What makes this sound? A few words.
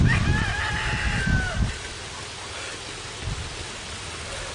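rooster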